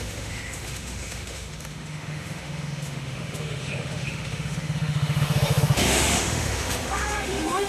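A motor vehicle's engine drawing near and getting louder, its note pulsing faster until it peaks and passes about five and a half seconds in, with voices in the background.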